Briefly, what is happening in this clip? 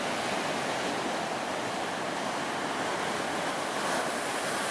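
Ocean surf.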